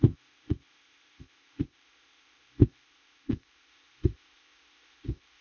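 Soft, short thumps of taps on a computer, about nine at uneven spacing, with dead silence between them: the presenter clicking through her slides.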